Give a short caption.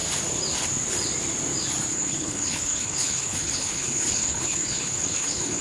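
Outdoor insect ambience.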